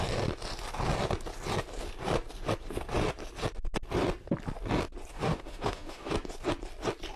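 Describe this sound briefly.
Freezer frost and shaved ice crunching in many rapid, closely packed crunches, as it is bitten and chewed and crumbled by a gloved hand in a glass bowl.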